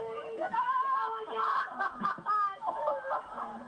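Kids shouting and laughing, loud unintelligible voices with no clear words.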